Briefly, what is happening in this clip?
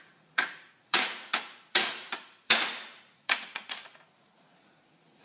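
About a dozen sharp, irregular metal knocks and clanks with a short ring, from a steel brake shoe and rivets being handled and set on the steel table of a brake-shoe riveting machine.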